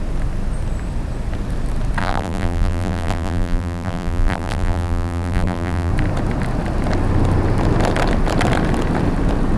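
Ride noise from a bike-mounted camera: a steady low rumble of wind and road, broken by sharp rattling clicks a few times, with a cluster of them about seven and a half seconds in.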